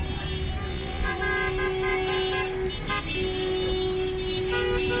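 Several car horns honking in long, overlapping blasts at different pitches: a wedding convoy of cars honking in celebration.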